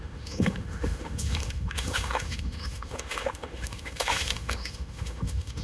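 A sharp thud about half a second in as a wriggling catfish is dropped into a foam box, then wet squelching, splashing and small knocks as hands grope through a shallow hole of thick muddy water.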